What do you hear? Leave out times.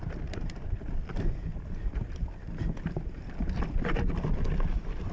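Mountain bike riding over a rocky dirt trail: wind buffeting the microphone under frequent clicks and knocks from the bike rattling over stones.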